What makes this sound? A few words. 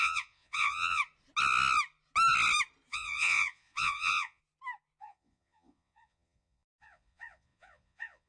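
donkey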